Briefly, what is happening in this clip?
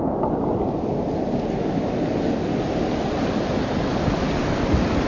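Whitewater rapids rushing steadily around a kayak running a steep, fast creek, heard up close from the boat.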